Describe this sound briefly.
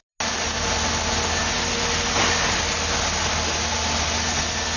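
Heavy diesel engines of a truck-mounted concrete pump and a concrete mixer truck running steadily, with a low drone under a wide noisy hum.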